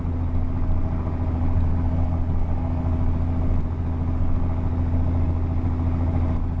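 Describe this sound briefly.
John Deere 4755 tractor's diesel engine running steadily under load while pulling a five-furrow reversible plough, heard from inside the cab.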